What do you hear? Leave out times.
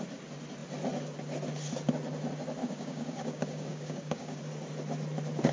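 Soft HB graphite pencil writing cursive on a journal page, scratching faintly and continuously with a few sharp clicks.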